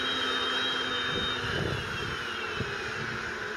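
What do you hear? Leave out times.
Case IH Magnum 380 RowTrac's 8.7-litre six-cylinder diesel running steadily under load while pulling a seed drill.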